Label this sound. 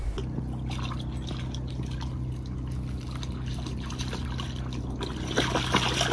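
lake water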